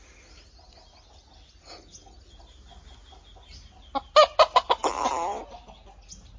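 Snow-white Aseel rooster of the Mianwali strain clucking: about three and a half seconds in, a quick run of about five loud, short clucks that runs into a longer, rougher call.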